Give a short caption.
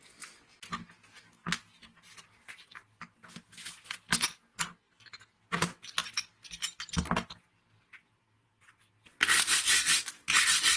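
Scattered clicks and knocks from handling the parts of a disassembled angle grinder.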